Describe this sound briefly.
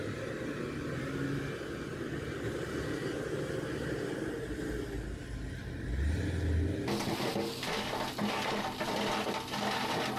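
Heavy diesel engine running steadily.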